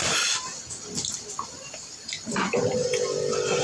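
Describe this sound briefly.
Close-up eating sounds: a spoon clicking against a bowl.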